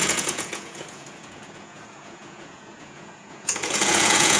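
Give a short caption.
Domestic straight-stitch sewing machine stitching lace onto net fabric in three short runs.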